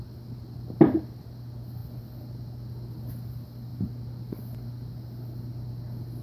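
A loud single thump about half a second in, then a few fainter knocks, over a steady low hum.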